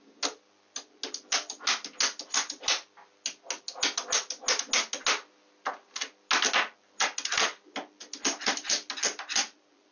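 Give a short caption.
Small magnetic balls clicking sharply against each other in quick irregular clusters as they snap together and are handled, with short pauses between the bursts.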